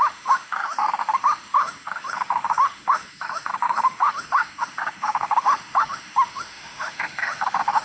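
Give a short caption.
White-breasted waterhen (ruak-ruak) calls.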